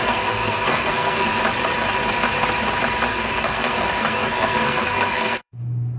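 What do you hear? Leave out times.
Heavy meat grinder running steadily as it grinds a crunchy snack, a constant whine over its hum.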